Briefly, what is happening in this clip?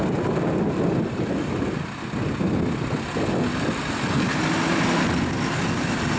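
A Case IH Farmall 100C tractor's four-cylinder diesel engine running as the tractor drives and raises its front loader. The engine speed rises and falls at times.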